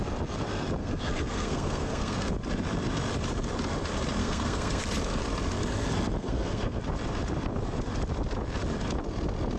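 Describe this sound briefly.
Enduro dirt bike engine running at low speed as the bike is ridden over rough ground, with frequent knocks and rattles and wind on the microphone.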